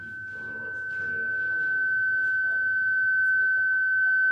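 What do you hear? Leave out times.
A single steady high-pitched ringing tone from the church's sound system, typical of microphone feedback.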